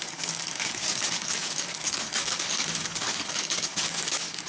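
Plastic courier mailer bag crinkling and crackling in irregular snaps as it is handled and cut open with scissors.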